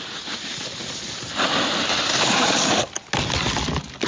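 Snowboard riding over packed snow: a scraping hiss that grows louder as the rider approaches, then the board on a flat bar during a frontboard, with a sharp knock near the end.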